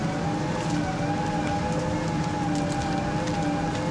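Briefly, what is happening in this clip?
Weiler S340 grapple skidder running under load as it drags a bundle of logs: a steady, loud machine drone with a whine that wavers slowly up and down in pitch.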